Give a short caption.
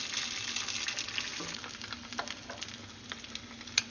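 An egg frying in a small nonstick pan, a steady sizzle with scattered small pops.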